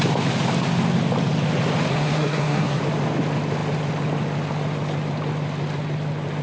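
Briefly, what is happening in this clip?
Porsche Cayenne S's 3.6-litre twin-turbo V6 running steadily at low revs as the SUV crawls off-road.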